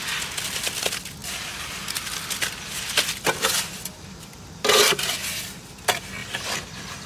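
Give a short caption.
Concrete mix sliding and scraping out of a tipped wheelbarrow into a post's form.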